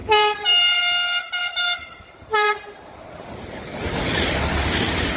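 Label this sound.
freight train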